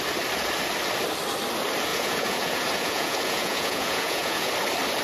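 Stream water rushing over rock slabs in a small cascade: a steady rush of water.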